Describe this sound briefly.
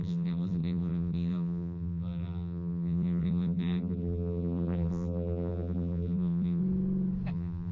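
Dodge Charger engine running, heard from inside the car.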